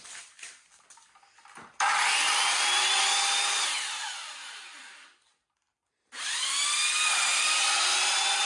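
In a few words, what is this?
circular saw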